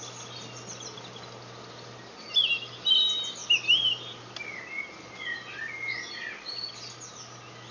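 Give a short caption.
Songbirds singing.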